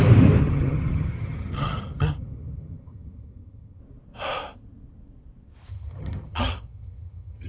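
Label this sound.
breathing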